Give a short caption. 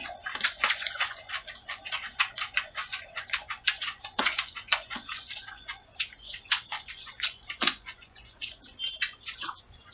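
Eating with the hands: wet chewing and mouth clicks, with fingers squishing curry-soaked rice, as a stream of short clicks and smacks.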